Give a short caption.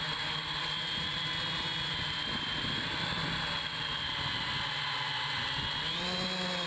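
A hexacopter's six electric motors and propellers droning in flight, with a steady high motor whine.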